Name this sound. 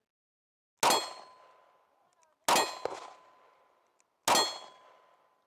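pistol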